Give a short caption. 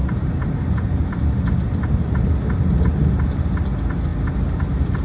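Inside a semi-truck's cab cruising at highway speed: a steady, low engine drone mixed with road and tyre noise.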